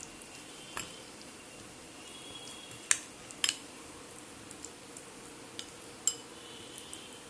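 Metal spoon clinking against a glass bowl while stirring a thick spice paste: four short clinks, the loudest pair about two and a half to three and a half seconds in, over a faint steady hum.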